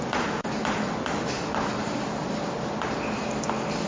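Chalk writing on a chalkboard: faint scratching with about six light, irregular taps as the letters are formed.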